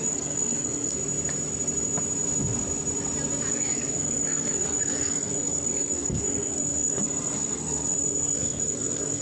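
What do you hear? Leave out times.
Insects droning with one unbroken high-pitched tone.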